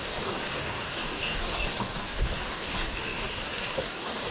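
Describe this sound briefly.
Water lapping against the hull of a small fishing boat, with light wind and the faint whirr and clicks of a spinning reel being cranked in.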